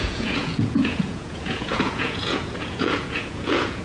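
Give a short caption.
Crisp, cracker-like Ritz Toasted Chips being bitten and chewed: a string of irregular small crunches.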